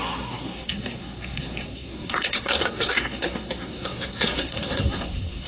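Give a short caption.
Lug nuts being spun onto the wheel studs by hand, light metallic clicking and rattling.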